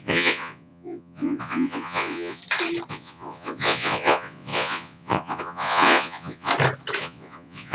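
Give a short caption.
Upper Deck SP Authentic hockey card packs being torn open by hand: wrappers crinkling and tearing in a long run of short rustling bursts, with the cards handled in between.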